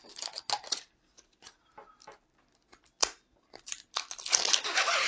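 Handling noise from the smart lock's plastic front unit: scattered light clicks and taps, with one sharp click about three seconds in, then about two seconds of loud, dense rustling near the end.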